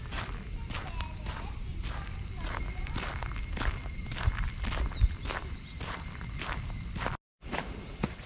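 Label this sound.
footsteps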